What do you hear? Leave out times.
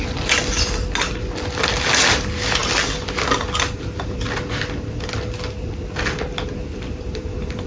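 A 51-inch tripod being set up by hand: clicks and clatter as its legs are extended and locked and its head is fitted.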